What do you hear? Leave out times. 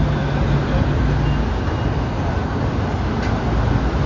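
Steady city street traffic noise.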